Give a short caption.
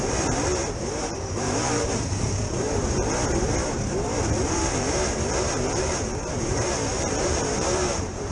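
Dirt super late model's V8 race engine heard from inside the cockpit, revving up and down in pitch as the throttle is worked through the turns, with several brief lifts off the throttle.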